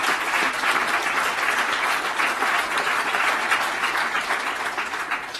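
Audience applause: many hands clapping in a steady patter that fades out near the end.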